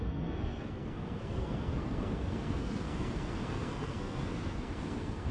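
Sea surf surging and churning into a narrow rocky cove, a steady rushing of breaking water, with wind rumbling on the microphone.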